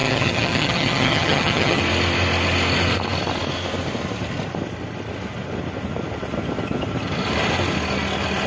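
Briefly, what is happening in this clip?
Engine of a small open vehicle running steadily under way, heard from aboard along with road and wind noise.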